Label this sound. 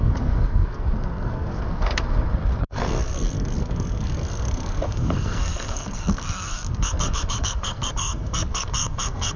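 fishing reel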